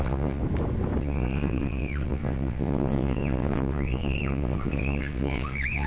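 Wind buffeting the microphone in a steady low rumble. A few short high-pitched calls ring out over it, each falling off at the end, about a second and a half, three, and three and a half seconds in.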